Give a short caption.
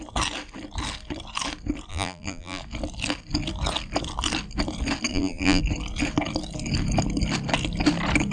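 Close-miked crunching bites and chewing of a crisp bread stick and honeycomb, the wax comb giving softer, sticky chews. A neighbour's piano plays faintly underneath for much of the time.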